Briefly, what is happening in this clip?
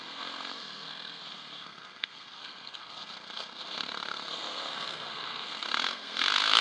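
Yamaha motocross bike's engine, heard from the rider's helmet camera, revving up and falling away with the throttle.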